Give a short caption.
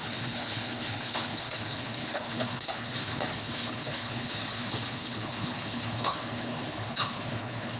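Chopped garlic, onion and ginger sizzling in oil in a pan while a spatula stirs and scrapes them, with occasional sharp clicks of the spatula against the pan.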